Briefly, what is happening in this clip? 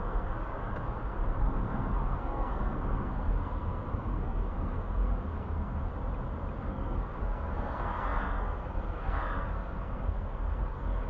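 A car's engine and tyre noise heard from inside the cabin while driving, a steady low rumble with the rush of traffic.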